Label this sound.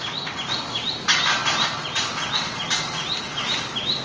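bird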